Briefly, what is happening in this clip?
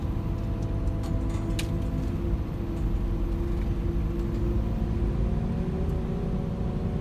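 Old D108A snow groomer's engine running steadily under load, heard from inside the cab as it breaks trail through deep snow.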